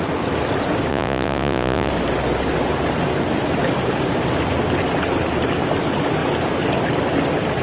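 River water rushing steadily over rocks, an even continuous wash.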